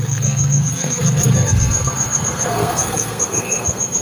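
Cricket chirping in a steady run of quick, high pulses, about six a second, faint. A low rumble sits under it for the first two seconds.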